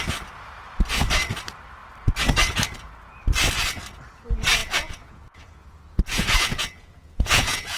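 A person bouncing on a garden trampoline, heard from under the mat: about seven landings on the bed, a little over one a second, each a sharp impact.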